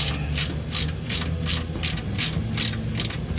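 Socket ratchet wrench clicking as it runs down the nut on an exhaust pipe band clamp. There are short bursts of pawl clicks at an even pace of about three a second, one with each swing of the handle.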